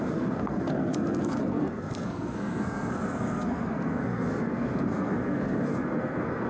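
Steady roar of a distant industrial plant, sounding like a jet. A few sharp clicks stand out about a half to one and a half seconds in.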